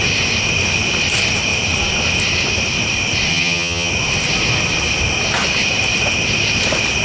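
A steady, high-pitched chorus of night insects trilling without a break, with a few short sharp clicks on top.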